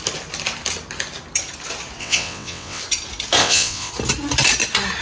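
Clinking and knocking of glasses and kitchen utensils being handled while cocktails are made, with a louder clatter about three seconds in and again near the end.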